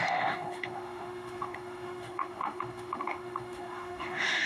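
Light, irregular clicks of a screwdriver working a small screw in a wooden clock face, about eight in a quick cluster in the middle. A short soft rustle at the start and another near the end.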